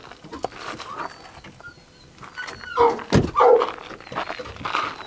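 A single dull thump about halfway through, with short yelps and whines from an excited dog around it.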